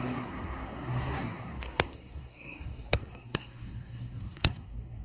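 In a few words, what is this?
clicks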